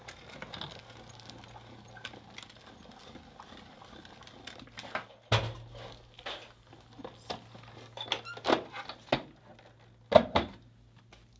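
Sizzix Big Shot hand-cranked die-cutting machine being cranked, the die and cutting-plate sandwich rolling through the rollers with a steady noise for about six seconds. Then come scattered clacks and knocks as the plates come out and are handled, the loudest about ten seconds in.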